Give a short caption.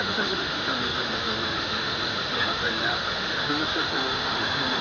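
A van engine idling steadily, under quiet, low conversation.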